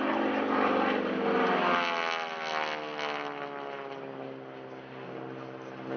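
North American SNJ-5 Texan's Pratt & Whitney R-1340 radial engine and propeller running in aerobatic flight overhead. The drone slides down in pitch from about two seconds in, dips in loudness, then swells again near the end.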